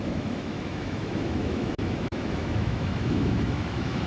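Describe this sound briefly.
Low rumbling thunder over the noise of surf.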